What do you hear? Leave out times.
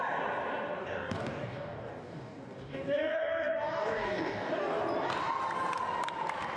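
Basketball bouncing on a hardwood gym floor during play, a few sharp knocks in a large, echoing hall.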